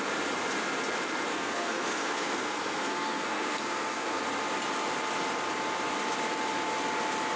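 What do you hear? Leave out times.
Steady hiss and hum of the hydraulic machinery of a 400 kJ hydraulic closed-die forging hammer and its forging manipulator running, with no hammer blows struck.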